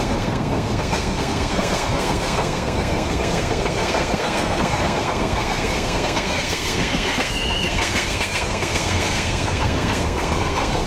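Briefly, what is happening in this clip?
Moving passenger train heard from inside a carriage at an open window.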